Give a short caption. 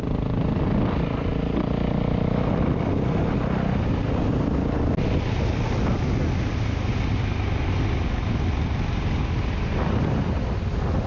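Motorcycle engine running while being ridden, its pitch shifting up and down with the throttle over a steady rushing noise.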